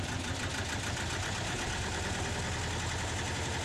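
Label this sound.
boat engine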